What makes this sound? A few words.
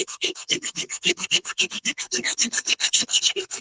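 sanding sponge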